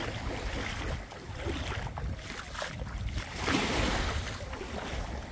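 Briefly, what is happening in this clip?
Wind buffeting the microphone over the wash of sea water.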